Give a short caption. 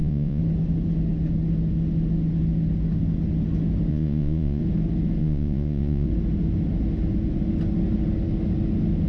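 Boeing 767-300ER engines at takeoff power heard from inside the cabin during the takeoff roll and initial climb: a loud, steady rumble with a steady low drone.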